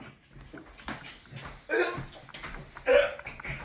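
Two short, excited laughing outbursts from young men, about two and three seconds in, over scuffling and light knocks as they move about.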